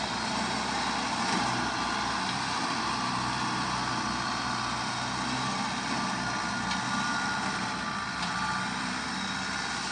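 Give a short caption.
Diesel engines of tracked rice combine harvesters running steadily under load, as the machines work to pull a combine that is stuck in the mud.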